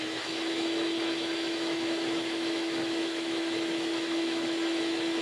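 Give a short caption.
Shop vac switched on.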